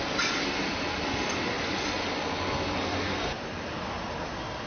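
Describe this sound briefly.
Construction site noise: heavy machinery running steadily.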